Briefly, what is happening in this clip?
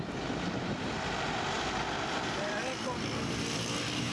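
Street traffic noise from vehicles passing on a town road.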